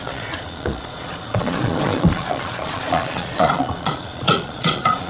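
Metal ladle stirring thin pancake batter in a stainless steel bowl, with soft scraping and a few light clinks against the bowl, the sharper clinks in the second half.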